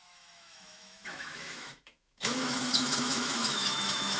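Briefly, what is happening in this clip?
DeWalt cordless drill running a hole saw through a plastic tote lid in long steady runs.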